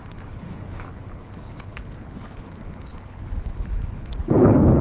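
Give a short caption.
Thunderstorm noise: a low steady rumble of wind and rain.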